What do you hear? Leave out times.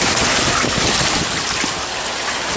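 Wind noise on a microphone mounted on the outside of a moving Range Rover L405, with scattered crackles and clicks from its tyres rolling over twigs, leaves and mud on a woodland track.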